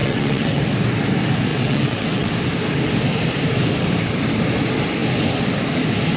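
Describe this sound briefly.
Freight train of open coal wagons rolling past.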